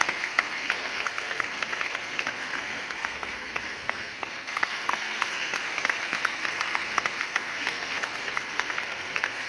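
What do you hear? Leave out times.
Crowd applause.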